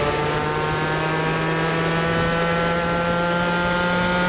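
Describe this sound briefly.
Kid kart's small two-stroke engine heard onboard at race pace.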